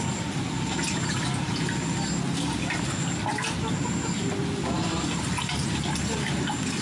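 Water sloshing and dripping as hands stir and swish noodles soaking in a large stainless steel basin of water, with a few light knocks.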